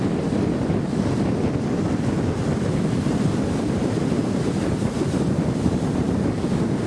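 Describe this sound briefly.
Ocean surf breaking and washing up the beach, steady throughout, with wind buffeting the microphone.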